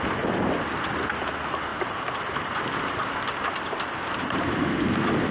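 Steady rain from a thunderstorm, with scattered sharp taps of drops striking close by.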